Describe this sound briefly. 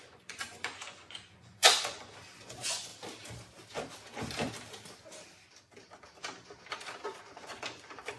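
Scattered metallic clicks, taps and knocks from hands and small tools working inside a car's steel tailgate.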